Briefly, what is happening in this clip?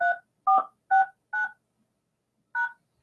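Touch-tone keypad tones: five short two-pitch beeps in quick succession.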